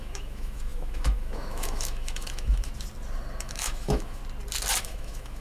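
Foil wrapper of a Bowman Chrome baseball card pack being torn open and crinkled by gloved hands, in a few short crackly rips about one and a half, three and a half and four and a half seconds in.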